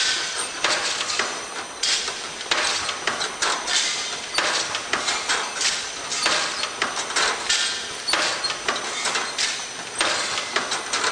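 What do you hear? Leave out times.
Golpack VF 160 vertical packaging machine and its AL 20 conveyor feeder running: a dense, irregular clatter of small knocks and clicks as product drops through the stainless steel filling funnel.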